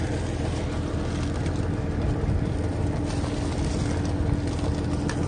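A steady engine hum, like a vehicle idling, with a constant low drone and one even tone throughout.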